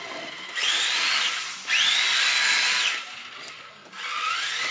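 Brushed 20-turn electric motor and drivetrain of a Tamiya TT-01E radio-controlled drift car whining through three throttle bursts. In each burst the pitch climbs quickly to a high, steady whine and then cuts off; the third climbs more slowly near the end.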